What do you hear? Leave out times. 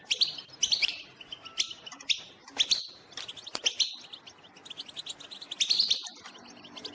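European goldfinch twittering.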